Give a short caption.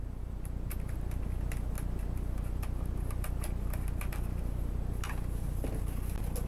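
Scattered small clicks and taps of hands handling a laptop's parts and tiny screws.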